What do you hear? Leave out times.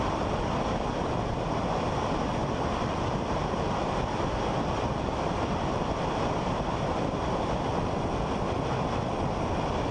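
Steady wind and road noise of a car at speed on a race track, picked up by a camera mounted on the car.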